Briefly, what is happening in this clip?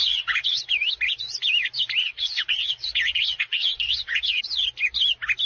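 Ultramarine grosbeak (azulão) singing: a fast, unbroken warble of quick sliding notes that swoop up and down, with no pauses.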